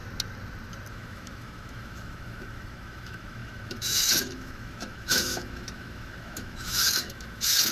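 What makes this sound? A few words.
cordless drill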